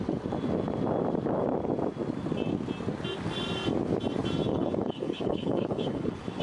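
Road traffic running past, with high-pitched vehicle horns tooting in a run of short blasts from about halfway through.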